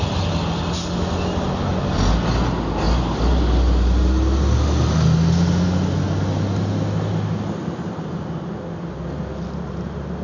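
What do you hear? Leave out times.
Steady road and engine noise of a car driving, heard from inside the car.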